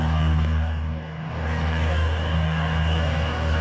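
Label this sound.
diesel engine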